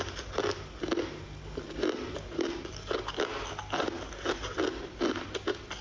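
Thin sheet of ice being bitten and chewed, a quick run of crisp crunches, about two or three a second, as it cracks between the teeth.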